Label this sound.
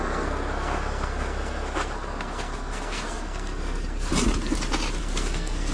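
vehicle engine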